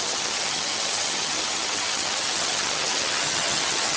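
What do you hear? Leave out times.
Strong wind rushing steadily through the leafy trees, a dense hiss.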